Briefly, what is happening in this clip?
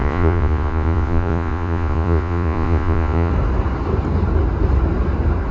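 Running noise inside a moving electric passenger train.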